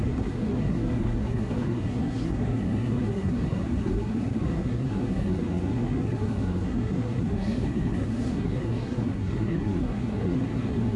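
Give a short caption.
Cabin noise inside an Airbus A321neo taxiing slowly to its stand: a steady low rumble of the Pratt & Whitney geared turbofans at idle with air-conditioning hiss and a faint steady whine.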